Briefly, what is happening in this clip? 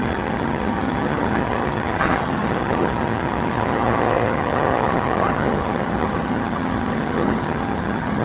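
Running sound inside a JR East 209 series 500 subseries electric train car.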